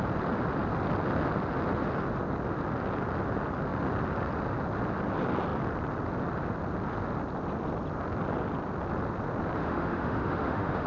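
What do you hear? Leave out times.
Steady rush of airflow over the onboard keychain camera's microphone on a Radian RC motor glider in flight, an even noise with no clear motor whine.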